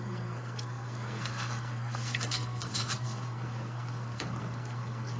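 Light scraping and clicking of a hobby knife and steel ruler on a cutting mat as a strip of electrician's tape is trimmed, with a cluster of faint scratches around the middle and one sharp click near the end, over a steady low hum.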